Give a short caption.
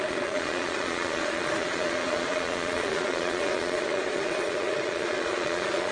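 Steady machine noise: an even hiss with several held tones that do not change.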